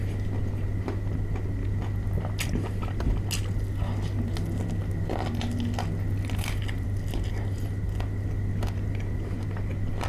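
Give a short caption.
A person biting into and chewing crispy fried chicken up close, the breaded coating giving irregular crunches. A steady low electrical hum and a faint high whine run underneath.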